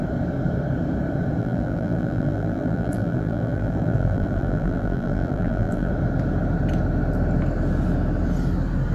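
Steady low rumble of a motor vehicle, growing a little louder about three and a half seconds in.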